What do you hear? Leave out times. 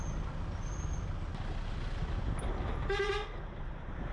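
A vehicle driving, with steady road and wind rumble.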